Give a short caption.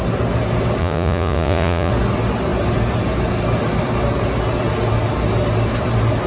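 Steady low mechanical hum of workshop background noise.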